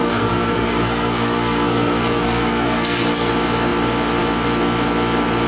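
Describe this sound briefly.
Steady electrical hum made of several held tones over a fast, low pulsing throb.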